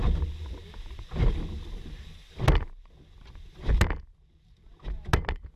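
A run of regular low thumps with sharp knocks, about one every second and a quarter, over rumbling noise on the microphone.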